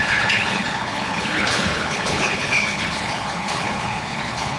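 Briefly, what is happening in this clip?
Bottling line running: bottles clinking and knocking against each other and the steel conveyor, over a steady machine hum with a high whine that comes and goes.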